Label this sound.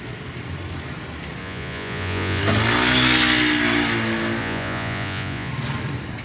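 vehicle engine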